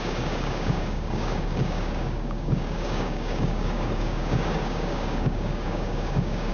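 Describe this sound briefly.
Heavy tropical-storm rain and wind beating on a car, a steady roar of rain on the roof and windshield.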